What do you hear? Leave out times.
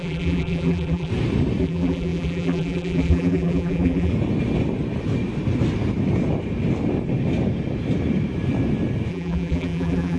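Long rake of LHB passenger coaches passing close by at speed: a steady rumble of wheels on rail with a clickety-clack as the wheels cross rail joints, and a high whine over it.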